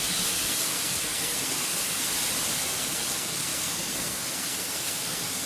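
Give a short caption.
Wind blowing across open ground.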